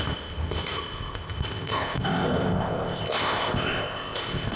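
Badminton rally: sharp cracks of rackets striking the shuttlecock and quick footfalls on a gym floor, with a short sneaker squeak near the end, in a large echoing hall.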